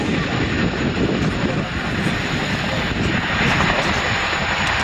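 Boeing Chinook HC4 tandem-rotor helicopter running close by, its two rotors chopping over the rush of its twin turboshaft engines as it balances nose-high on its rear wheels.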